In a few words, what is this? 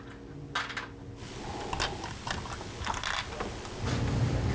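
jukebox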